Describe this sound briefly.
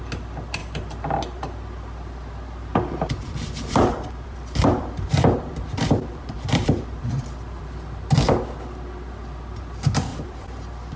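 Chef's knife chopping green onion and eggplant on a cutting board.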